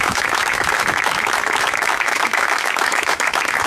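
A small group of people applauding, with dense, steady clapping.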